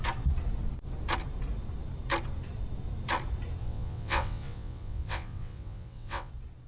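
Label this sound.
clock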